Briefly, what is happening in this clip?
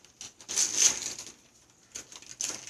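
Wrapping paper tearing and crinkling as a child unwraps a present, in three bursts of rustling.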